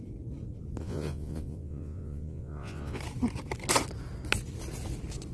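Plastic product packaging crinkling and clicking as items are handled, a few separate clicks with the loudest about four seconds in, over a steady low hum of store background noise.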